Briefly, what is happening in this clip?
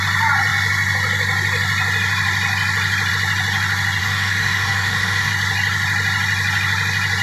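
Cummins KTA38-M marine diesel engine running at a steady speed: a constant deep drone with a steady mechanical hiss above it, heard in the engine room itself.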